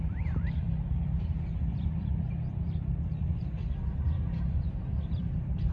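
Steady low rumble of a distant diesel locomotive approaching, with small birds chirping and whistling over it.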